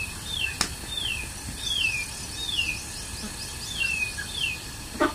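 A bird repeating a short, down-slurred chirp over and over, a little under twice a second, with a single light click about half a second in.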